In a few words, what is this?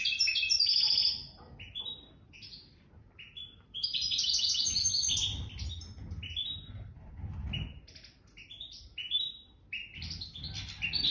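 songbird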